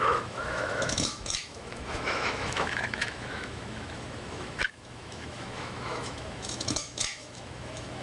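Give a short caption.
Pull-chain switches of a Hunter Fremont ceiling fan clicking as the chains are pulled, with the chains rattling, over a faint low hum.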